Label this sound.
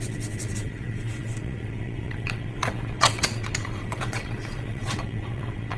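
colored pencil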